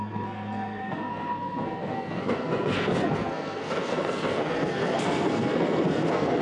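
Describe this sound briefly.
Sotetsu 20000 series electric train running past close by.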